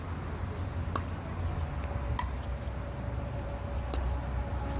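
Pickleball rally: paddles striking the plastic ball with sharp pops, four hits spaced about one to two seconds apart, over a steady low rumble.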